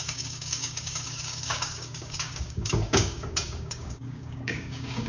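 Cookware being handled at a stove: scattered light knocks and clinks of a pot and utensils, about one a second, over a steady low hum.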